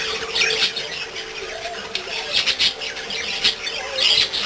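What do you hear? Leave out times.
Pet budgerigars chattering and warbling close up: a continuous stream of scratchy chirps and squawks.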